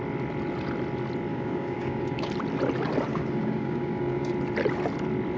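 A paddle-board paddle dipping and pulling through calm water, with trickling, lapping water sounds and a few small splashes. A faint steady hum runs underneath.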